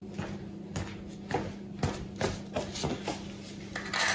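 Hard plastic 3D-printed spacers being handled and knocked together: a string of light clicks and knocks about two a second, with louder clinking near the end. A faint steady low hum sits underneath.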